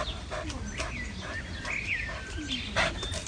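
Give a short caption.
An excited dog panting hard and whining now and then as it jumps up against a tree trunk, with short scrabbling sounds of its claws on the bark.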